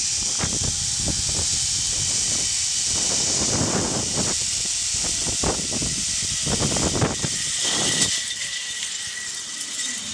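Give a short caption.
Zip-line trolley pulleys running fast along the steel cable with wind rushing over the microphone: a steady high hiss, with a faint whine that slowly drops in pitch.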